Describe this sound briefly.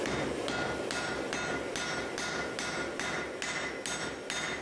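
Hand hammer forging red-hot wrought iron on a steel anvil.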